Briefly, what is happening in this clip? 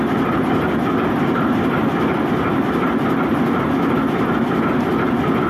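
ChME3 diesel shunting locomotive standing with its six-cylinder diesel engine idling, a steady, unchanging drone.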